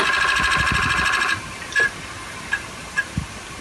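Apple IIe's Disk II floppy drive at boot: a rapid, even clatter for about a second and a half as the head is stepped back against its stop, then a few single clicks as the head steps while the disk loads.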